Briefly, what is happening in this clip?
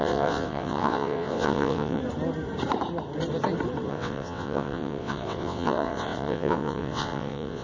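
Voices and chatter of people at the court, with sharp knocks scattered through them as the ball strikes the frontón wall and the players' gloved hands during a rally.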